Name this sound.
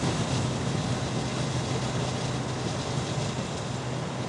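airplane engine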